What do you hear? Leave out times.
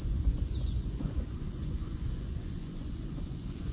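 Insects trilling in one steady, unbroken high-pitched drone over a low rumble.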